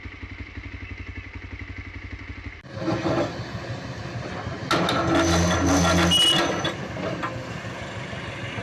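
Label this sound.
excavator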